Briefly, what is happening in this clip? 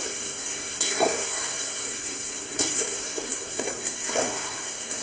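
Metal spatula stirring and scraping raw chicken pieces through sizzling onion-and-spice masala in a frying pan, the early stage of frying down a chicken kosha. Irregular scrapes and knocks sound over a steady frying hiss.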